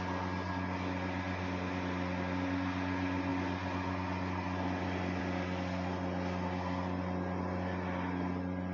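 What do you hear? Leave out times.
New Holland T7.210 tractor engine running steadily.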